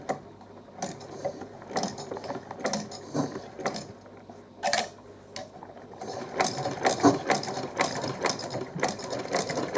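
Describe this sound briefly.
Vintage Frister & Rossmann sewing machine stitching through a folded paper surgical mask. A few slow, separate clicks come first.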